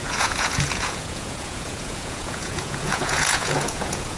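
Handling noise from a Vz-52 rifle's action as hands try to work the bolt carrier out of the receiver: a few light metal clicks and rustles of the bubble wrap under it, the loudest click a little after three seconds in.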